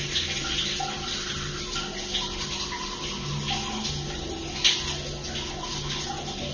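Overhead shower spray running steadily, with a brief sharper sound about four and a half seconds in.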